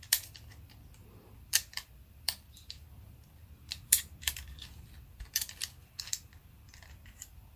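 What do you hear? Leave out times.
Irregular small clicks and clinks of metal lock parts being handled: the plates and pieces of a disassembled door lock picked up and set down on a workbench.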